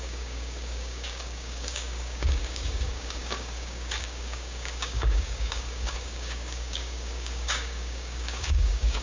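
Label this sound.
handling noise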